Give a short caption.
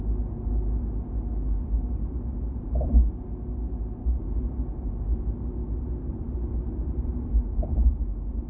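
Steady low road rumble of a car driving at speed, with a faint steady hum over it and a handful of short, sharper thumps from the road surface.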